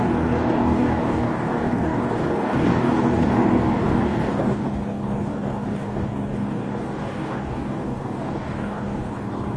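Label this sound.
boat engine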